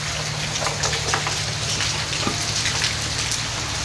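Steady rain falling, with scattered drips close by.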